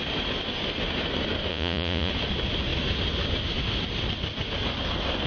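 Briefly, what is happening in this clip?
Freight train cars rolling past at speed: a loaded mixed freight of flatcars, tank car, covered hoppers and boxcars making a steady heavy rumble, with a steady high-pitched tone above it.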